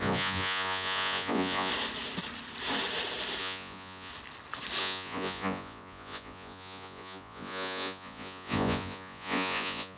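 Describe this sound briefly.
A chair being pushed up through an attic hatch, knocking against the hatch frame and scraping and rustling over the edge and floor.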